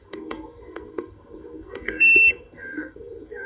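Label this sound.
satellite finder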